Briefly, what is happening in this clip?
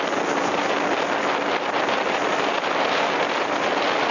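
Motorboat running steadily under way: a constant engine drone beneath heavy wind noise on the microphone.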